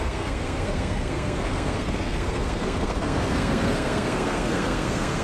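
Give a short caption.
Loud, steady rush of wind and the jump plane's engine through the open door at altitude, the airstream buffeting the microphone.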